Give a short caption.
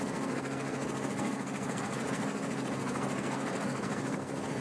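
Helicopter engine and rotors running: a loud, steady drone with a low hum.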